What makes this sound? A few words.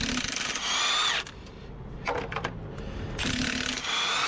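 impact wrench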